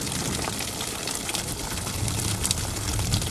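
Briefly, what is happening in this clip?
Steady noisy hiss with scattered faint ticks, water- or rain-like in character.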